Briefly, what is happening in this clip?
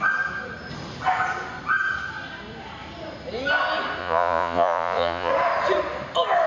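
Dogs barking and yipping.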